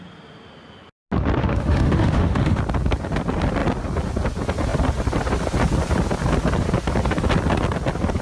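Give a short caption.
Hurricane wind and driving rain buffeting the microphone.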